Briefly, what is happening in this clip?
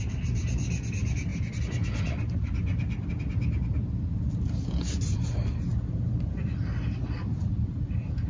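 Crayola marker tip scribbling on paper while an area is coloured in black.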